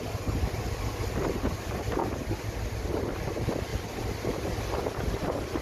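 Wind buffeting the microphone on the open deck of a boat under way, gusting unevenly over the rush of lake water past the hull.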